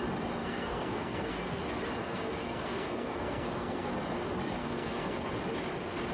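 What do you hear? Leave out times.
Metrolink diesel-electric passenger locomotives running at a station platform, a loud steady drone with a low hum throughout.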